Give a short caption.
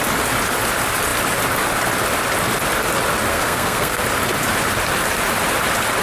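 Steady heavy rain.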